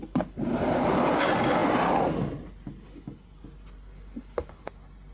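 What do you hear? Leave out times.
Handling noises from a figure and toy playset being moved about.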